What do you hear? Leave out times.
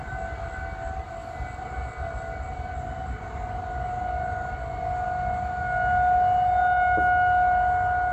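Federal Signal 2001-SRN-130 rotating outdoor warning siren sounding a steady tone for a severe thunderstorm warning.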